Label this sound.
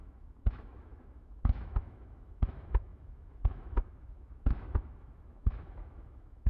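fireworks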